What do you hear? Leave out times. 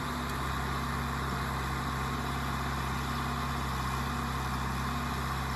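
Diesel engines of a JCB 3DX backhoe loader and a farm tractor running close together.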